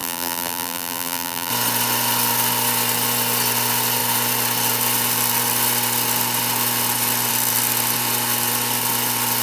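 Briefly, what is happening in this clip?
Steady electric buzz of a postwar Lionel 3656 stockyard's vibrator mechanism, shaking the toy cattle along the pens and into the cattle car.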